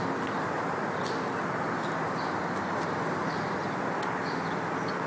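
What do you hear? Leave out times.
Outdoor rail-side ambience: a steady low rumble.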